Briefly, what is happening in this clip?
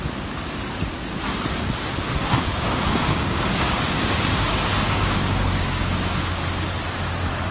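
Ocean surf breaking and washing toward shore, with wind buffeting the microphone in a low rumble.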